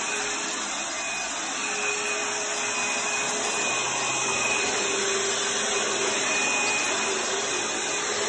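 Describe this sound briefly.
Dirt Devil Breeze upright vacuum cleaner running steadily, a whine over the rush of suction, as it is pushed across a shag rug and a wood floor.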